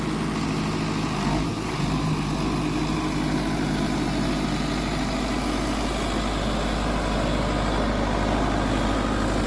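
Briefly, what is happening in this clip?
Sonalika DI 55 tractor's diesel engine running steadily under heavy load in two-wheel drive as it pulls a 20-disc harrow, its rear wheels spinning and digging into the soil.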